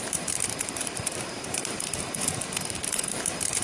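Newly lit campfire of dry twigs and kindling crackling, with irregular sharp pops and snaps over a faint hiss.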